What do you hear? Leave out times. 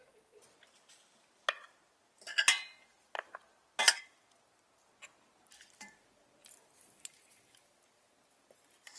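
A metal spoon clinking and scraping in a metal pot as fried goose is served out.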